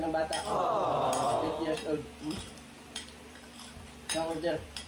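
Spoons and forks clinking and scraping on plates and bowls as several people eat, with a louder burst of noise about a second in and a few short snatches of voice.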